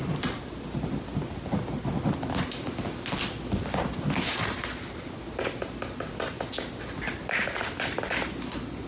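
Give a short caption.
Pen scratching across a small sheet of paper in short, irregular strokes, faint, with occasional small taps and paper rustles.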